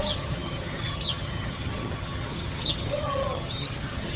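A bird calling faintly: three short, sharp high notes, about one to one and a half seconds apart, over a low background rumble.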